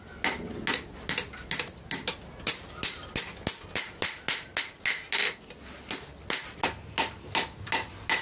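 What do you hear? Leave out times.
Hand hammer forging red-hot disc brake rotor steel on a steel anvil post.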